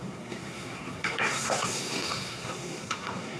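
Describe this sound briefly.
Cutlery and china clinking at a meal table.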